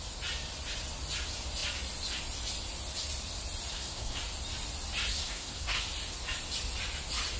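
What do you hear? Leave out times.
Aerosol spray-paint can hissing as red fill is sprayed onto the wall.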